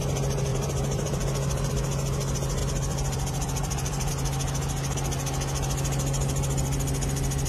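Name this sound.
helicopter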